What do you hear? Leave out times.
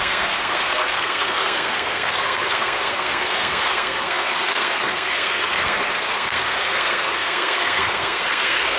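A steady, even rushing hiss that does not change.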